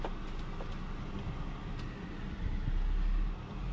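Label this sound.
car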